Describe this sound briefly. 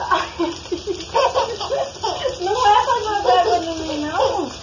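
A toddler babbling, calling out and laughing in a high voice, with water from a garden hose splashing on the wet floor.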